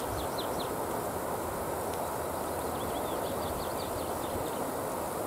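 A small songbird sings two short phrases of quick, high, thin notes, one just after the start and one in the middle, over a steady background hiss.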